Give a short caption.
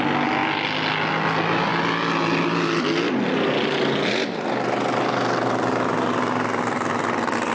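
Supercharged, fuel-injected alcohol drag boat engine running hard through a pass.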